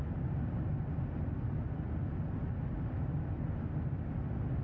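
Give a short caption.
Steady airliner jet-engine drone, an even low rumble and hiss heaviest in the bass.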